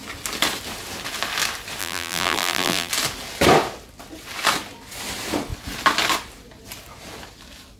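Bubble wrap crinkling and crackling in irregular bursts as it is pulled off and unwound by hand, with one sharper snap about three and a half seconds in. The handling dies down near the end.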